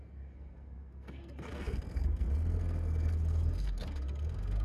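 GAZ-69A's four-cylinder side-valve petrol engine, its crankshaft newly replaced, running under load as the jeep drives off-road, its revs and loudness climbing from about two seconds in.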